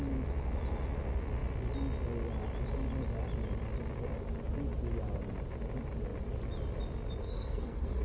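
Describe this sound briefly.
Open-air ambience: steady low wind noise on the microphone.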